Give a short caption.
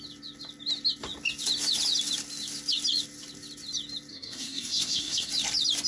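Month-old chicks peeping almost continuously in quick, short, high chirps that fall in pitch.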